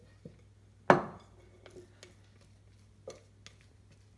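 A spatula working against a glass mixing bowl as bread dough is eased out. There is one sharp knock with a short ring about a second in, then a few light taps and clicks.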